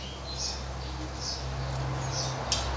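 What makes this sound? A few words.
boiling water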